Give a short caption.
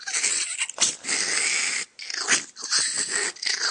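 Chihuahua growling while mouthing and biting at a person's hand in rough play, in short broken bursts with brief pauses.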